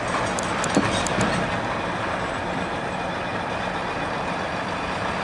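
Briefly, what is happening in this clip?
Heavy diesel machinery running: an articulated dump truck idles and pulls into place.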